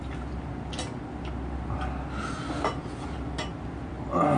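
Chopsticks and spoons clicking lightly against bowls and pots during a meal, a few scattered taps. About four seconds in, a brief louder vocal sound stands out.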